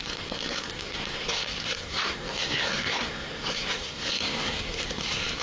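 Irregular crunching and scraping of snow and ice, several short scrapes a second, as a wooden ice-fishing tip-up and its plastic hole cover are handled on the ice.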